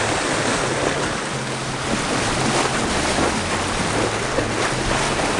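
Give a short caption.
Rough, breaking water rushing past a sailboat's hull in a tidal pass where the flood tide makes the water boil and stand up in a wave, with wind buffeting the microphone.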